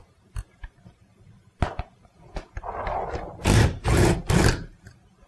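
Cordless drill-driver with a 10 mm socket spinning out a seat-frame bolt in three short trigger bursts, a little under a second in all, about four seconds in. Light clicks of metal parts and a brief rustle come before it.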